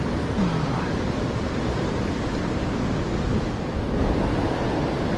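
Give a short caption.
River riffle rushing steadily over rocks.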